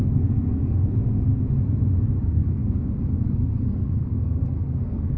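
Double-stack intermodal freight train rolling past: a steady low rumble of the cars and wheels on the rails.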